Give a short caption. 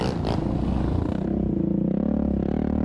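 Yamaha Raptor 700R sport quad's single-cylinder engine revving up and down again and again while ridden over a rough dirt trail, with clatter and scraping from the bumps throughout.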